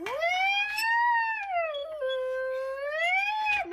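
A child's voice imitating an ambulance siren: one long 'woo' that rises, sinks, holds and rises again, then cuts off just before the end.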